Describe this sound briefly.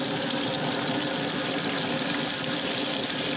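Hot oil in a deep fryer sizzling steadily as floured shrimp fry in the baskets.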